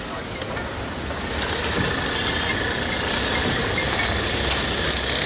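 A motor vehicle engine running nearby, a steady rumble that grows slightly louder over a few seconds.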